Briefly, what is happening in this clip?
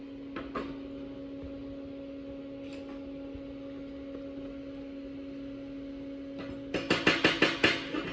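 Steady low electrical hum with a couple of faint clicks.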